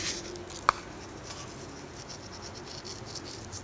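Seasoning going onto thick raw burger patties: faint scratchy rustling and light ticks, with one sharp click about a second in.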